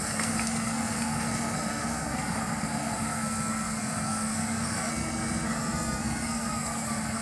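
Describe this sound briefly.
Hitachi hydraulic excavator's diesel engine running as it works, a steady drone with a higher whine that wavers slightly in pitch.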